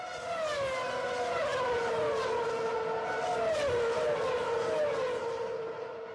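High-revving Formula 1 car engines passing one after another, each note gliding down in pitch as a car goes by, then fading out near the end.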